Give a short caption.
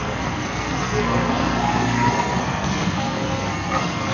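Diesel engine of a Liebherr wheeled excavator running steadily, mixed with the rumble of passing road traffic.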